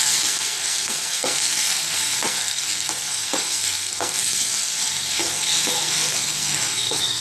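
Onions, tomatoes and green chillies sizzling in hot oil in a stainless steel kadai while a metal spatula stirs them, clinking and scraping against the pan at irregular intervals, about every half second to second.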